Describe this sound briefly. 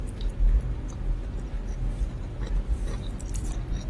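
A person chewing and biting a mouthful of rice, bacon, scrambled egg and garlic close to the microphone, with irregular small crunches and clicks.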